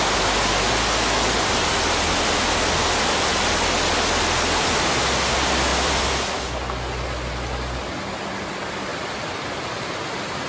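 Steady rushing of a canyon creek and waterfall running high with snowmelt. The sound drops to a softer hiss about six and a half seconds in.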